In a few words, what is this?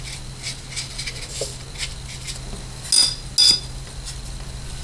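paintbrush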